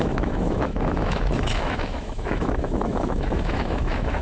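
Wind buffeting the smartphone's microphone in a steady, rumbling rush, over the distant roar of a departing airliner's jet engines as it climbs away.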